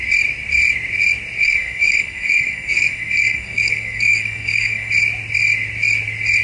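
Crickets chirping in an even rhythm, about two chirps a second, over a steady low hum.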